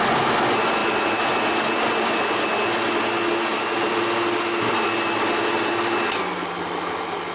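Countertop blender motor switching on abruptly and running at full speed, churning boiled raw mango pieces into a smooth pulp. About six and a half seconds in there is a click, and the motor's tone changes as it runs on a little quieter.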